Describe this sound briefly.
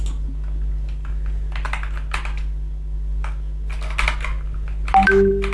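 Computer keyboard keys tapped in short scattered bursts over a steady low electrical hum.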